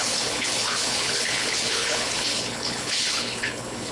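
Water running from a kitchen tap: a steady rushing hiss that starts suddenly and eases off near the end.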